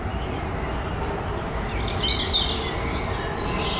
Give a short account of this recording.
Early morning city noise. Bird songs and distant tramway. Bruit de fond citadin au petit matin. Chants d’oiseaux et tramway lointain.